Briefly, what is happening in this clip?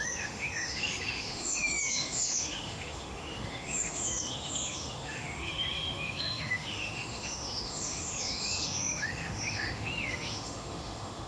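Several songbirds singing and calling at once, a dense chorus of quick chirps and whistles over a low steady rumble.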